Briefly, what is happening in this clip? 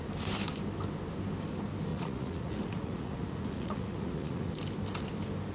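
Scattered short rustles and scratches from a young guinea pig moving about on paper and bedding inside its netted pen, over a steady low hum.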